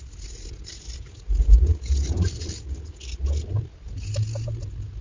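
Sandpaper rubbed by hand over cured epoxy putty on a pocketknife's plastic scale, in short scratchy strokes that bring the filler down flush with the scale. From about one and a half seconds in, dull low knocks and rumble of handling are the loudest part.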